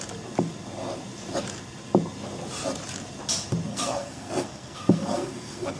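Knife blade drawn stroke after stroke along a strop: soft rubbing swishes about one a second, with a few light knocks as the blade touches down.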